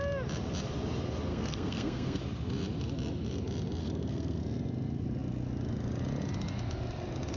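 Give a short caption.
A group of Simson two-stroke single-cylinder mopeds running close by as they set off and ride together.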